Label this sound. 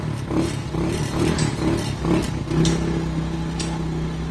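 engine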